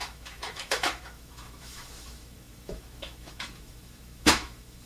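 A few scattered knocks and clicks, the loudest a sharp thud about four and a half seconds in.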